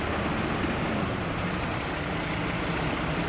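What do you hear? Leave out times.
Diesel engines of fire engines driving out of a station.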